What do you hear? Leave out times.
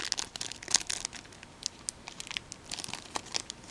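Hockey card pack wrapper crinkling and tearing as a pack is opened by hand.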